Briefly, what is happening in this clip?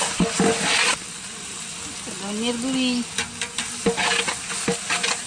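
A long metal ladle stirring and scraping a frying onion and spice paste in a large aluminium cooking pot, with repeated knocks of the ladle against the pot over the sizzle of the oil.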